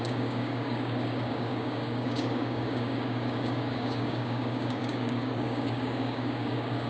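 Steady hum and hiss of a gas stove with a pan of white wine, garlic and oregano simmering on it.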